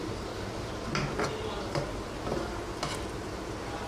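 Metal slotted spatula stirring a tomato-and-egg fish sauté in a frying pan, knocking against the pan with a few sharp clinks over a steady background hiss.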